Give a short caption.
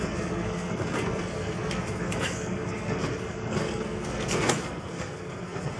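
MAN NL222 city bus heard from inside while driving: its diesel engine runs steadily under road and tyre noise, with a few short rattles from the bus body.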